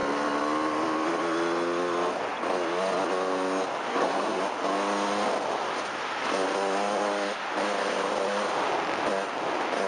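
Dirt bike engine ridden hard on a dirt track: its pitch climbs and drops again and again as the throttle is opened and closed, with a short cut in power just after the start. Wind rushes steadily over the bike-mounted microphone.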